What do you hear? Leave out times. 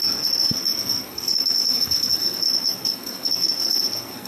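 Insect chirping: a fast, steady trill of high-pitched pulses.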